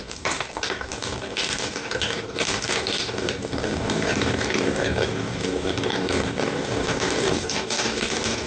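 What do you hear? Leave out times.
Thin stream of water squeezed through a Sawyer Mini filter, splashing steadily into an empty plastic tub.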